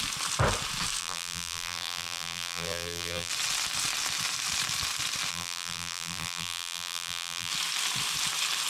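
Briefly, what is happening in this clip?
Grouse meat frying in hot oil in a cast-iron skillet.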